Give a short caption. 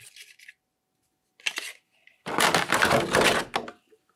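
Cardboard box and plastic toy parts being handled: several bursts of scraping and rustling, with scattered plastic clicks and knocks as a toy vacuum cleaner's hose and wand are pulled out and fitted together.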